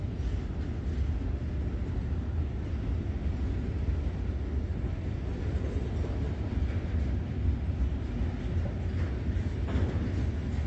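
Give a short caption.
Freight train of covered box wagons rolling past: a steady rumble of wheels on rails, with faint clicks as the wheels cross rail joints.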